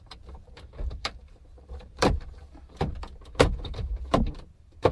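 Hard plastic interior trim pieces of a pickup's center console and dash clicking and knocking as they are handled and pressed into place: a string of sharp taps, the loudest a little over two seconds, about three and a half seconds and about five seconds in.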